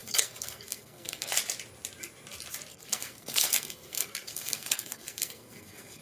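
Plastic shrink wrap on sealed trading card boxes crinkling off and on as gloved hands handle and stack the boxes, loudest about half a second in and around three and a half seconds in.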